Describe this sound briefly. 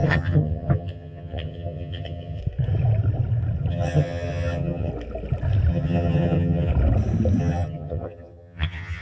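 A diver breathing through a regulator underwater.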